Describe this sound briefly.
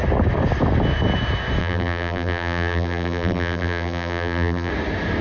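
A Union Pacific local freight train's tank cars rolling slowly along the track.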